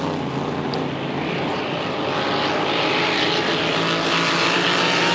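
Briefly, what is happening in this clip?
Flat-bottom racing boat's supercharged inboard engine running at speed across the water, several engine tones at once.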